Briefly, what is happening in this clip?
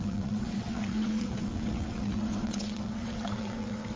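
12V air pump for a live well running flat out with a steady, even buzzing hum, the motorcycle-engine-like drone of an aerator driven at full power with no dimmer. Small splashes and bubbling water over it.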